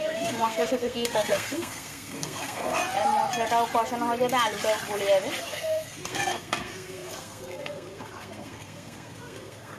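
Spiced potatoes frying and sizzling in an aluminium kadai, with a metal spatula scraping and clicking against the pan as they are stirred during the kosha stage. A voice is heard over it in the first half, and the sizzle carries on more quietly near the end.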